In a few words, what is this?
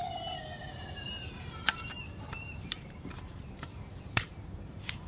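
siren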